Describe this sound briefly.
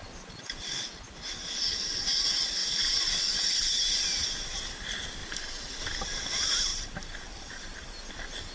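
Electric drive of a radio-controlled rock crawler whining in high-pitched stretches as the throttle is applied on a rock climb.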